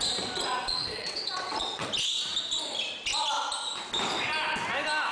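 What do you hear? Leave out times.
A basketball bouncing on a wooden gym floor in a large hall, with several sharp thuds among players' calling voices.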